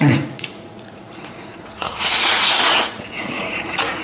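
Close-up eating sounds: a man chewing and slurping a mouthful of rice mixed with glass noodles. A loud slurp comes about two seconds in and lasts about a second, and a sharp click follows near the end.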